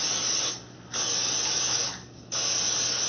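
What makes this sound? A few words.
aerosol spray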